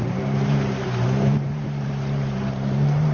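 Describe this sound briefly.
A river boat's motor running under way.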